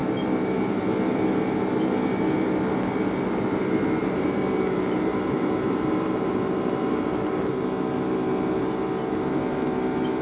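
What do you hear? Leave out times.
Boeing 757-200's twin jet engines heard from inside the cabin while the airliner taxis.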